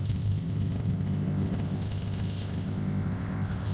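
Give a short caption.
Tracked armoured vehicles, a Leopard 2 tank and a Marder infantry fighting vehicle, driving across sandy ground: heavy diesel engines running hard with track noise.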